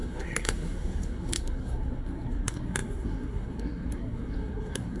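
Scattered small clicks and taps as fingers press a Samsung Galaxy S10e's battery and flex connectors into place in its frame, over a steady low hum.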